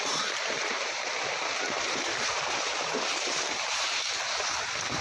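Floodwater rushing steadily, with splashing as people wade through it.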